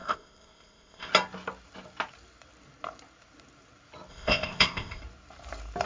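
Sliced red onions frying in oil in an aluminium pot with a light sizzle, broken by scattered knocks. About four and a half seconds in comes a busier clatter as more onions go in and a wooden spoon stirs them against the pot.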